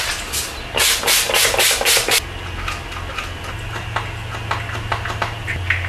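About six quick rubbing strokes in a row, then soft clicks and taps as a small skincare bottle is handled and product is dispensed into a palm.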